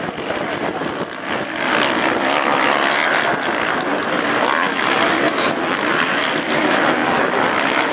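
Several racing quad (ATV) engines running together at high revs, their pitch rising and falling as the riders accelerate and back off around the motocross track.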